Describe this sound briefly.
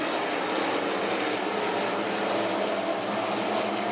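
A field of IMCA Stock Cars racing on a dirt oval, their V8 engines running hard, several at once, with overlapping engine notes that shift in pitch as the cars accelerate through the turns and pass.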